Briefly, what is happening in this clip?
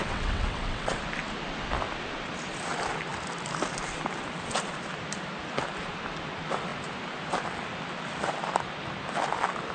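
Footsteps on the forest floor, with a run of small cracks and crunches from twigs and litter underfoot.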